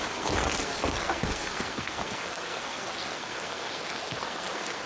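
Shallow river flowing over stones, a faint steady rush of water. There are a few dull thumps in the first second and a half.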